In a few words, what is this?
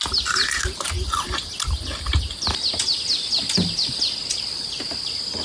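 bird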